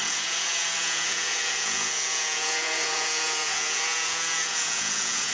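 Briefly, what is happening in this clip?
Angle grinder with a cut-off wheel cutting through a rusted steel car frame rail, running steadily at a high whine under load.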